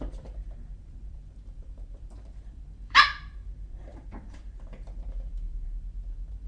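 A Chihuahua puppy gives one short, sharp, high bark about three seconds in. Faint softer noises follow.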